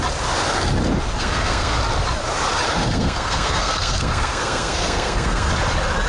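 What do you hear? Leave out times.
Wind rushing over an action camera's microphone while skiing, a steady low rumble, with skis scraping over soft snow through a run of turns.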